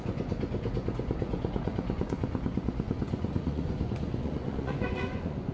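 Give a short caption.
A small engine running steadily with a rapid, even pulsing, joined by a few scattered sharp knocks.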